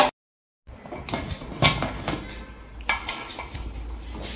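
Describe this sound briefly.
A metal ladle clinking and scraping against the inside of a metal pressure cooker as a watery masala is stirred. After a sudden short silence, more scattered metal clatter follows as the cooker's lid is handled.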